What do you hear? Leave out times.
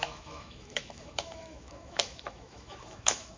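Chickens clucking in the background, with a scattering of sharp pops and clicks.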